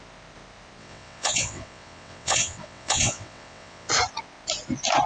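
Six short, sharp computer mouse clicks at irregular spacing, starting about one and a half seconds in.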